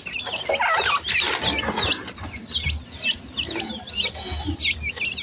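A group of francolin chicks peeping and chirping with rapid, short, high calls while they feed. About a second in there is a louder, lower call with rustling.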